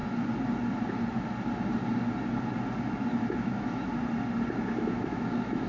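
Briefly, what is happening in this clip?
Fireworks display heard through a television's speaker: a steady, muffled low din.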